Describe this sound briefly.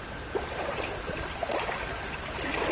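Seawater splashing and lapping, with a few short, irregular splashes.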